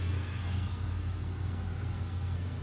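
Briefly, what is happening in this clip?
A steady low hum with faint rustling of a bed sheet being spread and smoothed over the mattress.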